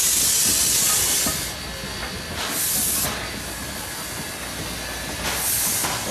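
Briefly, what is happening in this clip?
Steam locomotive letting off steam.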